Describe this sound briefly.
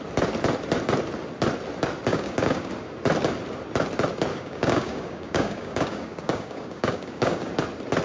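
Castillo aerial fireworks display.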